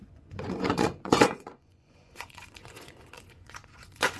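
Toy packaging being opened by hand: a small cardboard box and its crinkly plastic wrapper rustling and tearing, with louder crinkles about a second in and one sharp crinkle near the end.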